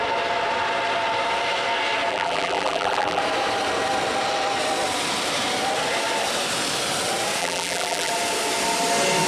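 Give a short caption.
RBMN 425, a 4-6-2 Pacific steam locomotive, blows its steel Reading six-chime whistle in long blasts as it approaches and passes.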